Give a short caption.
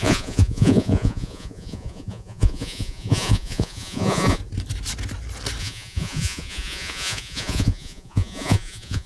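Colored origami paper being folded and creased by hand: irregular crinkling, rustling and short crackles of the paper.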